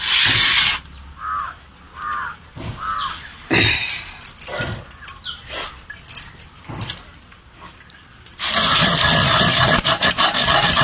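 Soaked rice scraped and dropped by hand into a clay pot, with scattered scrapes and clicks. From about eight and a half seconds in, a dense, rough grinding and scraping as the rice is crushed against the clay pot with a pestle.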